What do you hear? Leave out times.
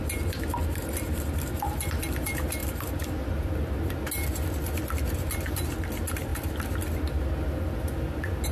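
Wire balloon whisk beating eggs in a ceramic bowl: a fast, uneven run of clinks as the wires strike the bowl's sides.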